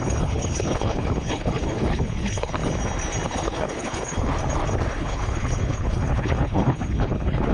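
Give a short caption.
Wind buffeting the microphone while a gravel bike on wide 650b tyres rolls over loose dirt and gravel, the tyres crunching and the bike clattering over bumps.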